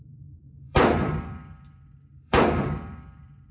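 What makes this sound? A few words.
pistol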